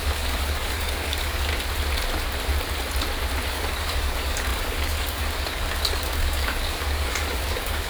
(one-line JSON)
{"title": "富陽自然生態公園, Taipei City - Rain", "date": "2015-07-04 18:10:00", "description": "in the Park, Rain, In abandoned military tunnel, Thunder", "latitude": "25.02", "longitude": "121.56", "altitude": "24", "timezone": "Asia/Taipei"}